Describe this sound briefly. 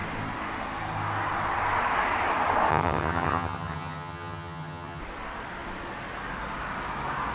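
City road traffic: vehicle engines running.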